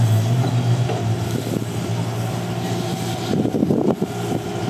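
Engine of an off-road trial buggy running at low revs as it crawls over a steep dirt slope, a steady low note that is strongest in the first second.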